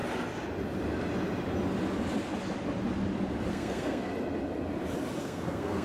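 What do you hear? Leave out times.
Double-stack container freight cars rolling past at close range.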